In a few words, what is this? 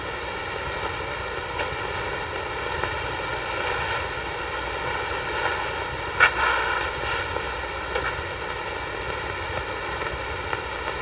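rustling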